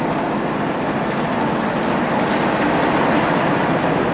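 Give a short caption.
EMD SD38 diesel-electric locomotive with a non-turbocharged 16-cylinder 645 engine, approaching and growing steadily louder.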